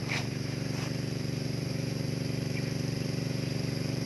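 Small petrol engine of a water pump running steadily at one even pitch, driving the garden sprinklers.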